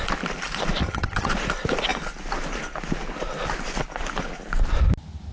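Footsteps crunching through dry leaves on a dirt trail, an irregular run of crunches and rustles, with a heavier low thump near the end before the sound cuts off sharply about four and a half seconds in.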